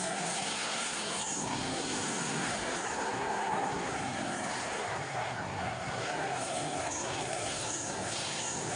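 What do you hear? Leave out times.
Drift cars sliding sideways through corners, their engines revving hard, the pitch repeatedly climbing and falling, over the continuous screech of spinning, smoking tyres.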